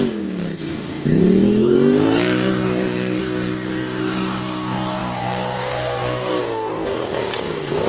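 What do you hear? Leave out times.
Racing UTV engine revving hard under load.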